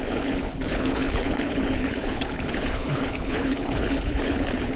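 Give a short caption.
Hope Tech Pro 4 rear hub's freewheel buzzing at a steady, even pitch as the mountain bike coasts fast down a dirt singletrack. Underneath are the rumble of the tyres on dirt and scattered small clicks and rattles from the bike.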